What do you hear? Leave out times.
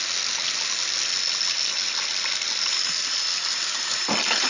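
Cordless drill spinning a loop of motorcycle chain through a bucket of water.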